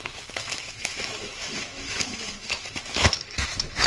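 Handling noise of unboxing: light crinkling and clicking of packaging, with a couple of louder knocks near the end.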